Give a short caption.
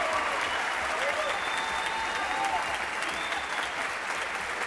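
A concert-hall audience and orchestra applauding steadily at length, with voices calling out over the clapping.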